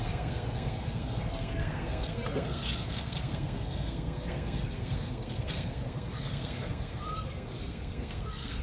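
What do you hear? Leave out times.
Small birds chirping again and again, short high notes and quick falling calls, over a steady low background rumble.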